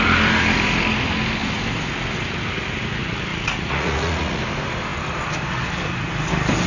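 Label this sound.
truck engine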